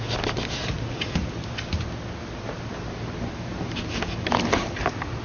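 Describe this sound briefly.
Pet Holland lop rabbit moving about the floor: faint rustles and scattered light clicks.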